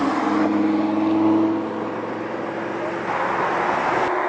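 Lamborghini Gallardo LP560-4's V10 driving past at steady revs, its engine note falling off about two seconds in as the car moves away.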